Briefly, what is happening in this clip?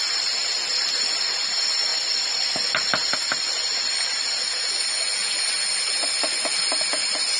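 Tropical forest ambience.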